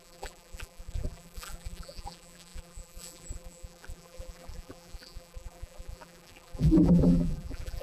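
Water moving against a small outrigger fishing boat while a longline is hauled in by hand, with scattered faint clicks of line handling. A brief, louder noise comes about six and a half seconds in.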